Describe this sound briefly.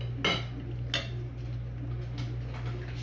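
Forks clinking and scraping on dinner plates while eating.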